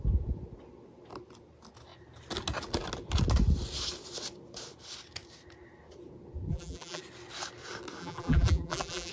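Paper rustling and sliding as printed sheets and a thank-you card are handled and folded, with a few low thumps; the handling is loudest about three and a half seconds in and again near the end, as the papers go into a rigid cardboard mailer.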